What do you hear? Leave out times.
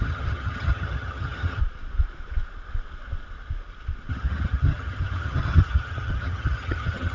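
Wind buffeting the camera microphone in irregular low thumps, over a steady hiss.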